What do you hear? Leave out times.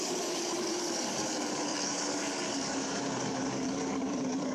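Engines of a pack of short-track stock cars racing around an oval, a continuous loud drone whose pitch slowly rises and falls as the cars lap.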